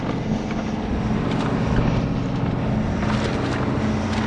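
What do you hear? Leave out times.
Takeuchi TB2150 excavator's diesel engine running hard as it works a pile of house debris, with scattered knocks and cracks of breaking, shifting wreckage.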